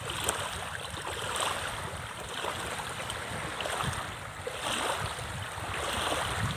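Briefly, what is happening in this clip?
Small freshwater waves lapping and washing onto a shallow muddy reservoir shore.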